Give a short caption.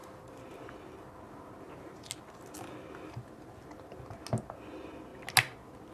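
Pink glossy slime being stirred with a wooden spatula in a glass bowl: scattered faint clicks and sticky smacks as borax activator is mixed in and the slime begins to thicken.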